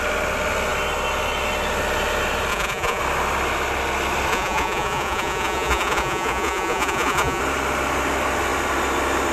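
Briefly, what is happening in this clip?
Case 1107 EX vibratory road roller's diesel engine running steadily, heard loud and deep from the driver's seat.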